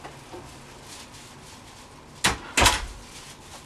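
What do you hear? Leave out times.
Wooden room door swinging shut.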